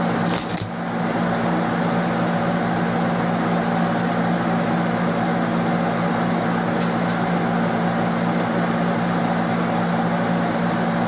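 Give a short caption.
Steady mechanical hum with a low drone, like a fan or motor running nearby.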